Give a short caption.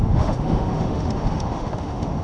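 Wind buffeting the camera microphone over the rumble of knobby mountain-bike tyres on a dry dirt trail during a fast descent, with a few sharp clacks from the bike over bumps.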